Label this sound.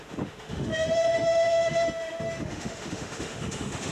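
steam train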